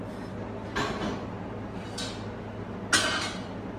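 Three short knocks and clatters of kitchen containers and utensils being handled and set down, about a second apart, the last one the loudest.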